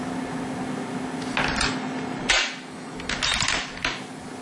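A few sharp clicks and a short clatter of small hard parts being handled on a shotgun receiver, the loudest click about halfway through and a quick run of clicks just after, over a steady low hum.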